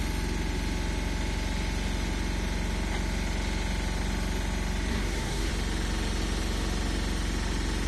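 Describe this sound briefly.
Engine of a truck-mounted aerial work platform running steadily at idle: a low, even drone that holds the same level throughout.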